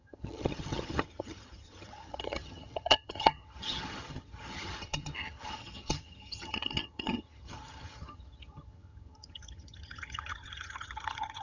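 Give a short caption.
Knocks and clinks as a stainless steel vacuum flask and a wooden cup are handled.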